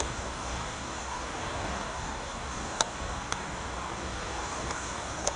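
Transfer tape being slowly peeled off vinyl lettering: a few faint crinkles and ticks over a steady low outdoor rumble.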